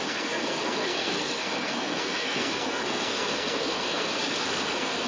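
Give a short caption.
Freight cars of a passing freight train, tank cars, boxcars and covered hoppers, rolling by at track speed. Steel wheels clatter over the rail joints in a loud, steady, unbroken rumble.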